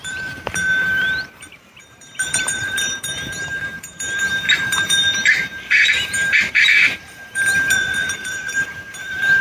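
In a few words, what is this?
cattle bell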